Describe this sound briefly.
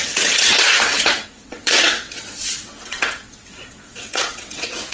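Paper seed packet crinkling and rustling as it is handled and opened.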